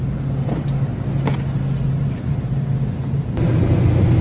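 Steady low hum of a supermarket's freezer aisle, with a few light clicks; about three and a half seconds in there is a knock and the hum grows louder.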